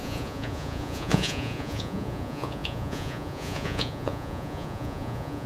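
Steady low room hum with a handful of short, light clicks and taps scattered through it, the sharpest about one and a half seconds in.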